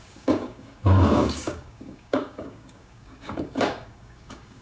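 Wooden blocks and a marble-run track piece knocking and shifting as they are set in place by hand: about five short knocks, the loudest a longer thump with a scrape about a second in.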